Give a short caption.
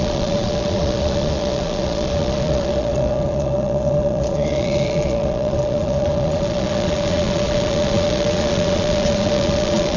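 Cabin noise inside an Embraer 170 taxiing at low speed: its General Electric CF34 turbofans run at idle with a steady whine over a rumble and the rush of cabin air.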